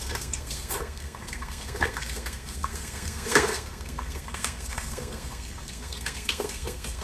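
Plastic balls rattling and clicking around the tracks of a pink tower ball toy as kittens bat at it: irregular light clicks and knocks, the loudest about three and a half seconds in, over a steady low hum.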